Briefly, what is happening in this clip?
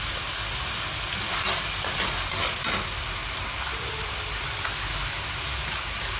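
Pork frying in a metal wok with a steady sizzle, while a metal spatula scrapes and clacks against the wok.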